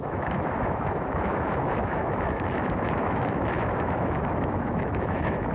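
Steady wind buffeting the microphone, mixed with the wash of breaking sea surf.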